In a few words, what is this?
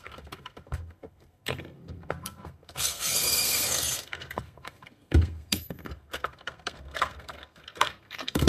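power drill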